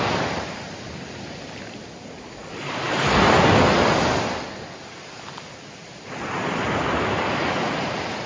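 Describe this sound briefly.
Small Mediterranean Sea waves breaking and washing up a coarse-sand beach strewn with pebbles.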